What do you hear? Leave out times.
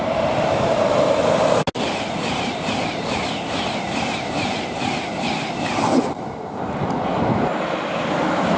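Electric multiple unit pulling away, the whine of its traction motors rising steadily in pitch as it gathers speed.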